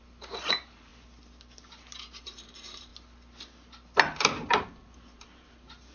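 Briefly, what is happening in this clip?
Pliers clicking, scraping and clinking against brass vise jaws while breaking open the molded casing of a power-cord choke built on a powdered-iron core. The sharp clicks come in several short flurries, over a faint steady hum.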